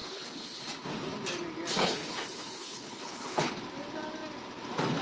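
Semi-automatic seal-and-shrink packaging machine running on a bottle-wrapping line: a steady mechanical hiss and hum, broken by about half a dozen sharp clacks.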